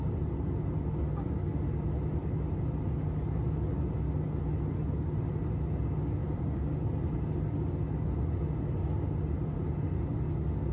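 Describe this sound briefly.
Steady low rumble of airflow and engines inside the cabin of an Airbus A320-214 in flight, with a faint steady whine above it.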